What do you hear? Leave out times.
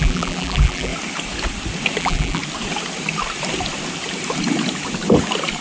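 Water lapping gently against a kayak hull.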